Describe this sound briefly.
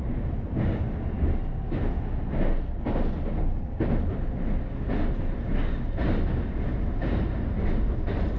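Keisei Skyliner electric train running at speed, heard from inside the passenger car: a steady rumble of wheels on rail with frequent sharp clicks from the track.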